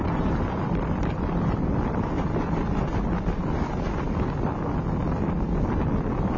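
Strong wind buffeting the microphone: a loud, steady rush of wind noise.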